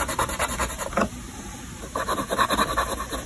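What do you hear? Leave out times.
Colored pencil scratching faintly across a paper coloring card in shading strokes, with a few light ticks.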